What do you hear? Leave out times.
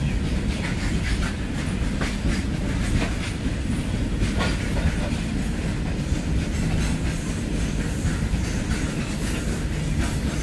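An electric locomotive's horn sounds in a run of short blasts.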